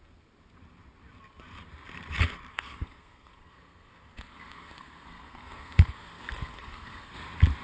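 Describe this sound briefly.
Deep powder snow hissing under a rider's descent, heard from a helmet-mounted camera.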